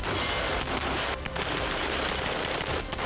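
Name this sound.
rifle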